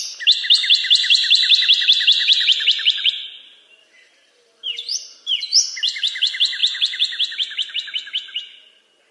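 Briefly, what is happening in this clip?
Northern cardinal singing.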